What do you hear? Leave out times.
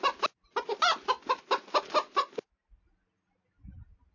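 Chicken clucking.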